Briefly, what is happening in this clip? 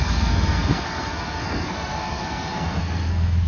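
Passing diesel-hauled freight train: a deep rumble of locomotive and hopper cars rolling on the rails.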